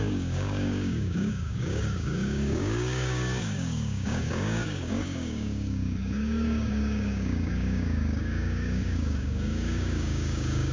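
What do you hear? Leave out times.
ATV engines revving up and down over and over.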